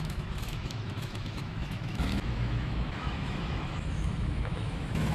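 Steady rumble of road traffic, with a louder vehicle passing about five seconds in.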